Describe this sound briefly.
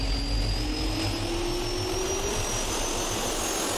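Jet engine spooling up: a whine that rises steadily in pitch over a loud rush of air and a deep rumble.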